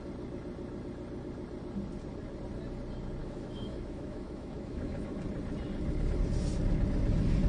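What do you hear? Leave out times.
A vehicle's engine idles with a low steady hum.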